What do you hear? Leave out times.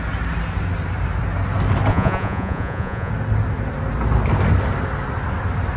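Train-station ambience: a steady low rumble.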